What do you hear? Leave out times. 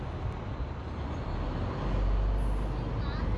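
Steady outdoor street noise with a low rumble, typical of a vehicle engine running nearby.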